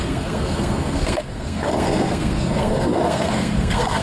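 Water lapping against a bass boat's hull under a steady low hum, with one sharp click about one and a half seconds in.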